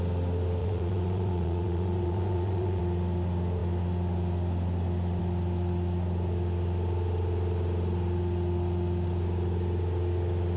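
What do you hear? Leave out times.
Piston engine and propeller of a light single-engine plane droning steadily in flight, heard inside the cockpit: a strong low hum with steady tones above it.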